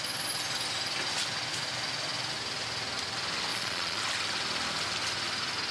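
Steady street din with a continuous engine rumble from nearby traffic.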